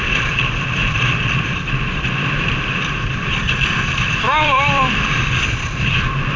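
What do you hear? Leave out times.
Wind rushing over a moving action camera's microphone and skis hissing over packed snow during a downhill ski run, with a steady whine running through the noise.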